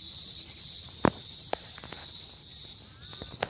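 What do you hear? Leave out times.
Steady high-pitched chorus of insects.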